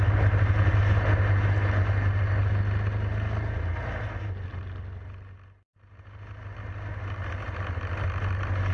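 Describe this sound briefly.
Motorcycle riding at highway speed: a steady low engine drone under wind rush, heard from a camera mounted on the bike.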